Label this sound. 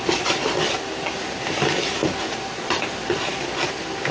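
whisk and bowl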